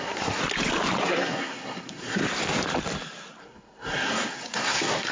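Paddle strokes splashing and water washing around a packraft, with wind on the microphone; the sound drops away briefly about three and a half seconds in, then resumes.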